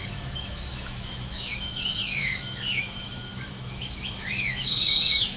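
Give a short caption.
Nightingale singing: phrase after phrase of rapid, mostly downward-sweeping notes and trills, with a few long level whistles and short pauses between phrases. A low steady hum runs underneath.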